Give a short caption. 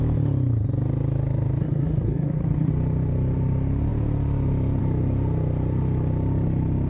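Quad bike (ATV) engine running steadily under way.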